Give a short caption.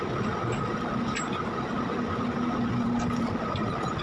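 An engine running steadily.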